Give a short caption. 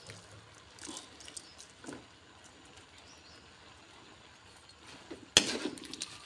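Metal spatula scraping through raw shrimp in a wok and knocking against the pan, with a few sharp clanks and runs of short clinks.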